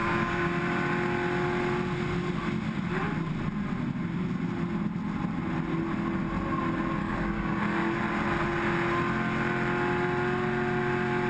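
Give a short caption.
Race car engine heard from inside the cockpit, running hard on track.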